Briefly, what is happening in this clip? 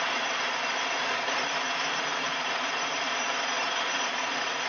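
Davenport Model B five-spindle automatic screw machine running: a steady mechanical din of gears, cams and spindles with several constant tones over it.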